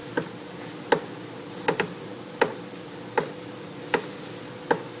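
Water dripping from a terrarium drip watering system, each drop a sharp faint tick, about one every three-quarters of a second, some landing as a quick double tick.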